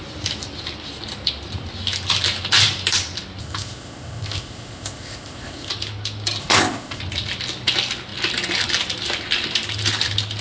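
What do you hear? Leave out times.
Vacuum-sealed plastic wrapping being cut open and peeled off a whole beef scotch fillet, crinkling and tearing, with a few sharp knocks.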